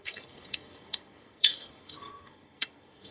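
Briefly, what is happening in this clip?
A person eating Spanish rice, close to the microphone: chewing and mouth smacks with scattered short, sharp clicks at irregular intervals.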